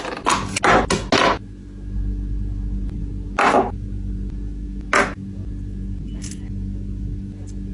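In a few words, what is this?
craft parts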